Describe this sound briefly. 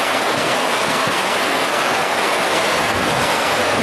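A river in spate rushing and churning around brick bridge piers: a loud, steady roar of floodwater, with wind buffeting the microphone.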